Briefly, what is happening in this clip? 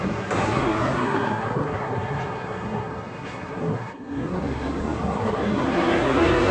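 Street traffic passing close by: several vehicles swell up and fade away one after another.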